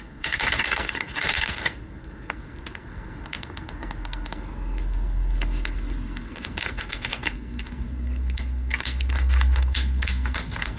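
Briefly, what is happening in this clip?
Plastic clicks and light knocks of a Makita TD001G cordless impact driver being handled: buttons and trigger pressed and the battery pack fitted to it.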